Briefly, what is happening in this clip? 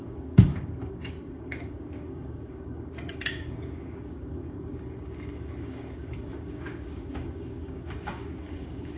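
A hand-held citrus press squeezing limes, with a few light clicks.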